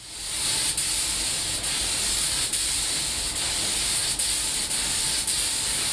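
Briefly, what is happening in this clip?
A forklift engine runs briefly and fades out.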